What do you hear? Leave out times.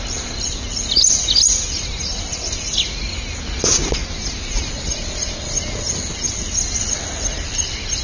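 Open-air field ambience with small birds chirping: many short, high calls that drop in pitch, scattered throughout over a constant high-pitched hiss.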